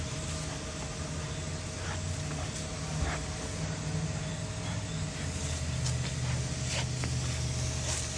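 Steady low mechanical hum with a thin constant whine above it, with scattered light clicks and scuffs from two dogs wrestling.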